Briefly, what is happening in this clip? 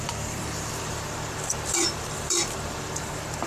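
A wooden spoon stirs curry in a clay pot, with a hissing sizzle from the frying pot.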